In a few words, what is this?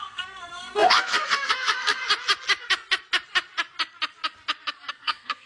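laughter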